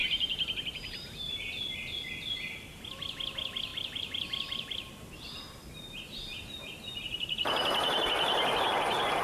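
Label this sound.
songbird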